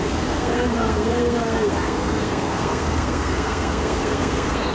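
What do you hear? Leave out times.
Steady rushing of water pumped up the ramp of a FlowRider sheet-wave machine as a bodyboarder rides it, with a few faint voices calling in the background.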